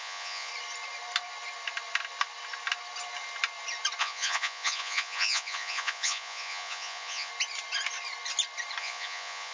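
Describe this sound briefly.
Cans, bottles and plastic bags being handled on a countertop: scattered clicks and knocks with many short squeaks, over a steady faint whine.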